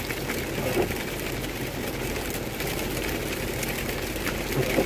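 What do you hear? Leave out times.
Steady road and rain noise heard inside a car's cabin driving on a wet highway.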